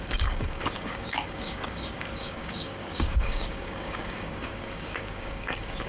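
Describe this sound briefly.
Close-up eating sounds: pelmeni dumplings and a crust of bread with cream cheese being chewed and bitten, with scattered soft mouth clicks and smacks.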